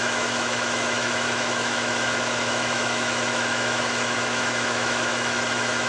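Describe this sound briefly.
Metal lathe running steadily while a boring bar cuts inside a turned knob stem: a constant motor and gear hum with a steady high whine.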